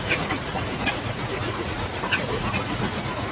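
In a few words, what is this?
oscilloscope knob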